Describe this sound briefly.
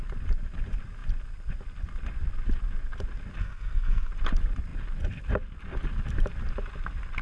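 Mountain bike descending a rough dirt trail at speed: wind buffets the camera's microphone in a steady low rumble while the bike clatters over bumps in frequent sharp knocks.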